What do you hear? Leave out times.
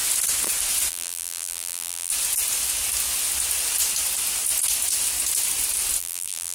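Steady rain falling, with many single drops ticking close by on wet concrete and into standing water.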